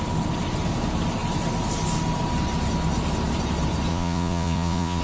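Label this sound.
industrial machinery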